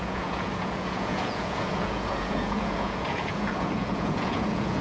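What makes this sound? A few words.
excavator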